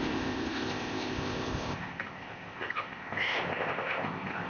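Heavy excavator machinery noise, loud and dense with a steady hum. About two seconds in it cuts to quieter engine noise broken by scattered knocks and clatter.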